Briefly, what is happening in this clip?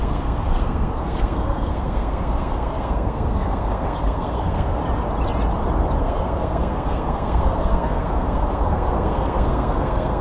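Distant road traffic on the Prince of Wales motorway bridge.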